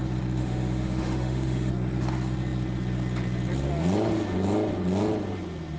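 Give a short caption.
Mitsubishi Mirage coupe's engine idling steadily.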